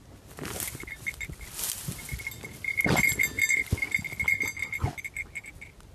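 Basset hound whining in a thin, high, wavering tone with her nose down a burrow, excited at the animal she is hunting inside. Bursts of sniffing break in, the loudest about three seconds in.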